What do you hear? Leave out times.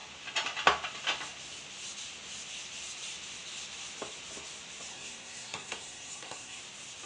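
Sandpaper rubbing back and forth on a brass lamp shade by hand, a steady scratching as the shade is wet-sanded at 1,200 grit.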